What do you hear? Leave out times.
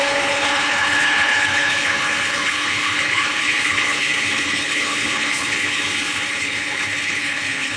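CNC wood shaping machine's spindle and cutter running and machining a wooden knife-handle blank.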